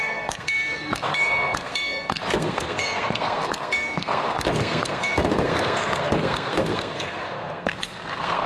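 Rifle gunfire on a busy firing line: many sharp shots at irregular intervals, often several a second, some followed by a brief ringing tone.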